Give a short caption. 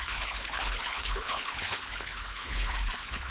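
Shallow creek water trickling and splashing, with scattered small splashes and squelches from bare feet wading through the water and mud. Gusts of wind rumble on the microphone.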